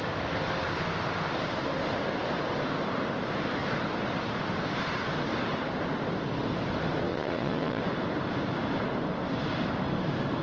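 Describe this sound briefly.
Boeing 737-700's CFM56-7B turbofan engines at takeoff thrust, a steady jet noise with a low hum under it as the airliner rolls down the runway and lifts off.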